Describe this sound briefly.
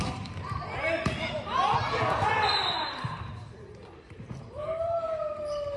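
Volleyball rally in a gym: the ball thumping off players' arms and hands, with scattered shouts and calls from the players, all echoing in the large hall.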